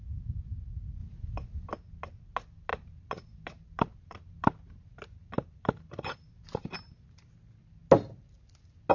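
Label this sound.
hatchet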